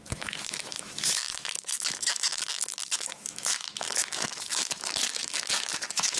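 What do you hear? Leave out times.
Pokémon trading card booster pack's foil wrapper being torn open and crinkled.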